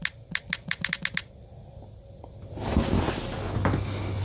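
Quick run of about nine key-tap clicks from a smartphone's on-screen keyboard as a name is typed, stopping about one and a half seconds in. A faint rustling noise follows for the last two seconds.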